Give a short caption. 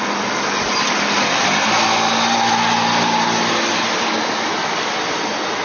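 Ceiling-mounted pulley clothes-drying rack being lowered on its cord.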